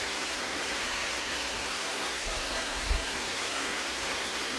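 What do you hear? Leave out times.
Hurricane wind and heavy surf: a loud, steady rush of noise.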